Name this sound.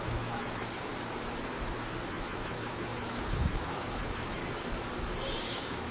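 insect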